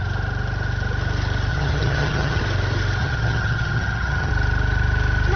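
Vehicle engine running steadily at low revs, with a thin high whine held over the hum; it gets a little louder about four seconds in.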